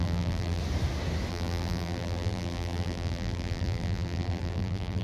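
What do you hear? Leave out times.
Steady outdoor street noise: a continuous rush of traffic and wind on a phone's microphone.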